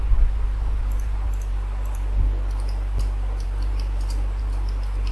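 Computer keyboard and mouse clicks, scattered and irregular, as a name is typed into a field, over a steady low hum.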